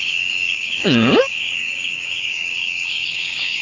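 Steady high insect trilling, like crickets. About a second in comes a brief loud voice-like call whose pitch dips and then rises.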